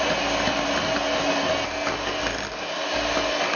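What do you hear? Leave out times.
Electric hand mixer running at a steady speed, a constant motor whine as its beaters whip truffle cream and Nutella in a glass bowl.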